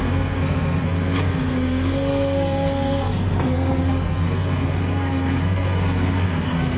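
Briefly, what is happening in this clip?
Caterpillar 374D hydraulic excavator running under load while digging, with a steady loud diesel drone and a hydraulic whine that steps up and down in pitch as the boom and bucket move.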